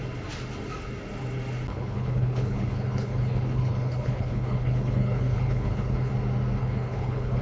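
Steady low droning hum of a convenience store's interior, with the refrigerated drink coolers the likely source, growing louder about two seconds in as a second, higher hum joins.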